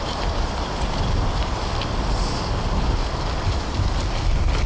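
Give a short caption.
Wind rumbling on the microphone while moving along a leaf-strewn dirt trail, with a steady scatter of crackles from dry leaves and grit underfoot or under the wheels.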